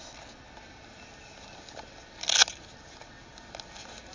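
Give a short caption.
Motorcycle gloves being pulled on and fastened: hook-and-loop cuff straps ripping open and pressing shut in four short, sharp bursts, with fabric rustling and small clicks in between.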